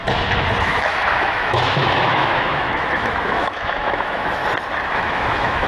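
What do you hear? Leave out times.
Ice hockey play heard from among the skaters: skate blades scraping and carving on the ice, with repeated clacks and knocks from sticks, puck and boards.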